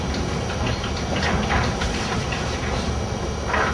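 Steady hiss of room and recording noise, with a few soft, brief rustles and a slightly louder one near the end.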